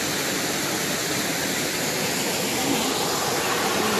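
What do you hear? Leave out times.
Small waterfall pouring over boulders into a rock pool: a steady rush of falling water.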